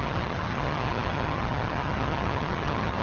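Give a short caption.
Steady outdoor rumble of distant town traffic heard from a hilltop.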